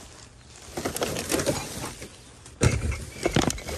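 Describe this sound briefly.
Plastic trash bags rustling and crinkling as they are pulled and shifted inside a wheeled garbage bin, with irregular knocks against the bin.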